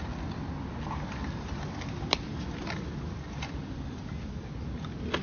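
Outdoor ball-field ambience: a steady low rumble with a handful of sharp knocks, the loudest about two seconds in and another about five seconds in.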